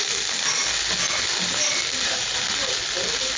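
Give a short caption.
Yardlong beans, tofu, onion and bell pepper sizzling steadily in hot oil in a wok as they are stirred, with many small crackles and clicks.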